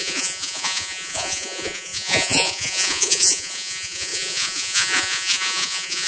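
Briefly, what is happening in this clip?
Hands scrubbing soap into a baby monkey's wet fur.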